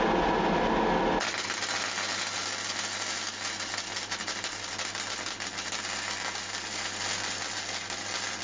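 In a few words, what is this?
welder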